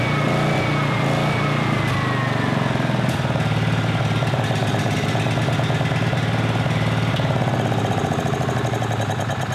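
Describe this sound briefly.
Subaru Robin 9 hp overhead-cam single-cylinder engine on a portable generator, running steadily and sounding good on its first run in a long while.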